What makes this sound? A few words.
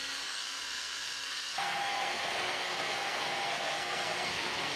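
drill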